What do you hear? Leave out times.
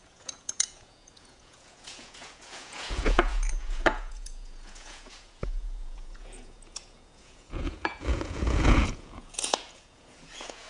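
Close-up eating sounds: chewing and chopsticks clicking against a rice bowl.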